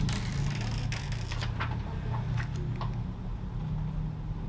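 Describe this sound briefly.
Fingertips rubbing and pressing across a freshly applied tempered-glass screen protector on an iPhone 14 Pro, pushing out the last air bubbles.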